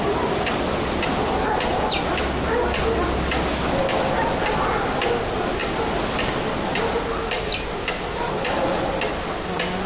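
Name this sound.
clock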